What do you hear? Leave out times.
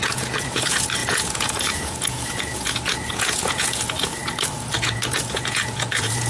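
Bare hand digging and scraping through dry leaves, twigs and dirt.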